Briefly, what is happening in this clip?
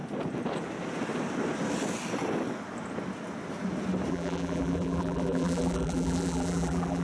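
Budapest tram in motion, heard from inside the car: wheels running steadily on the rails, with a whine that glides up and down in pitch several times as the tram speeds up and slows.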